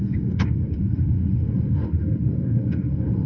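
Steady rumble of road and engine noise inside a moving car's cabin. A sharp click comes under half a second in and a fainter one about two and a half seconds in.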